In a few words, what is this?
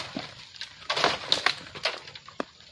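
footsteps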